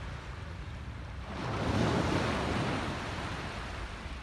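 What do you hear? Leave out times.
Small ocean waves breaking and washing up onto a sandy beach.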